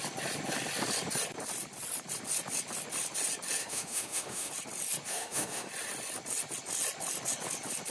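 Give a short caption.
Wood lathe running while a gouge cuts a spinning wooden cup blank: a continuous rasping scrape of steel on wood.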